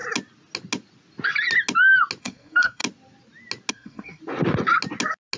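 Computer mouse clicking repeatedly, about a dozen sharp clicks, often in quick pairs. Short high squeaky chirps sound between the clicks, with a dull thump about four and a half seconds in.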